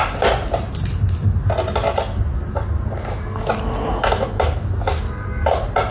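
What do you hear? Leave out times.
Metal multitool bracelet driving a small screw back into a sheet-metal box with its Phillips screwdriver bit: irregular light metallic clicks and ticks as the links rattle and the bit turns in the screw head, a few sharper clicks among them.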